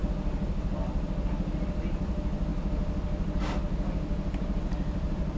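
Steady low mechanical hum of a running machine in the workshop, with one short rustle about two-thirds of the way through and a couple of faint ticks.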